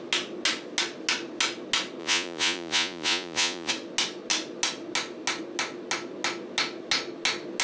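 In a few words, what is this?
hammer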